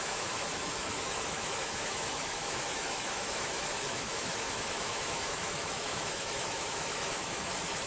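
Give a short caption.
Dhol-tasha troupe drumming: dhol drums and tasha played together in a dense, steady wall of sound.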